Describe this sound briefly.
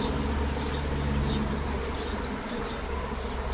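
A swarm of honey bees in flight overhead: a steady buzzing hum of many wings.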